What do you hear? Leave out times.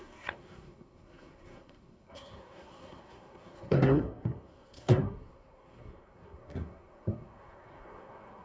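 Pencil scraping and rubbing as an outline is traced against a corrugated steel shipping-container wall, with scattered taps and shuffles.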